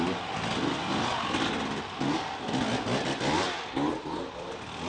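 Enduro dirt bike engines revving in short repeated throttle blips, the pitch rising and falling every half second or so, as the bikes ride past.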